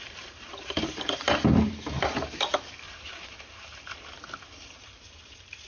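Metal hose clamp being worked back onto a rubber coolant hose: a short run of clicks and knocks between about one and three seconds in, the loudest a dull knock near the middle, followed by a few faint ticks.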